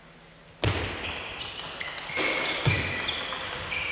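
Table tennis rally starting about a second in: sharp clicks of the celluloid ball off rackets and table, with shoes squeaking on the court floor and a low thump at the start.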